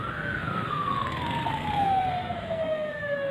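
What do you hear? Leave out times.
Sirens of an approaching police convoy wailing together, several at once, their pitches overlapping as each rises quickly and falls slowly.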